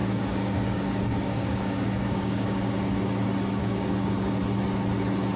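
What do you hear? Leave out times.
Steady electrical hum of a powered-up CNC lathe's control cabinet with its FANUC drive modules: several steady tones over a constant hiss.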